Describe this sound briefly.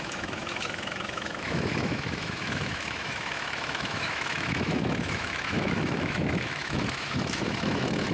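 Vintage tractor engine running steadily as it pulls a mounted plough through stubble.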